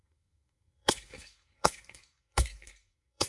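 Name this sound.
pistol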